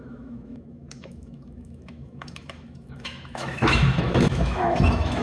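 A plastic water bottle being handled: faint clicks at first, then about three seconds in, louder rustling and several knocks with water sloshing.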